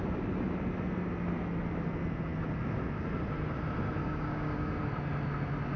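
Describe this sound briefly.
Motorcycle engine running at highway speed under a heavy rush of wind over the microphone.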